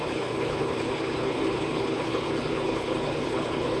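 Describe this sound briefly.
Ammco 4100 brake lathe running: its electric motor and spindle drive make a steady hum with no change in pitch or level.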